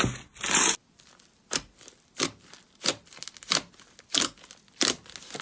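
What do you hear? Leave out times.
Hands squeezing, stretching and poking soft fluffy slime, making dense crackling and many sharp sticky pops.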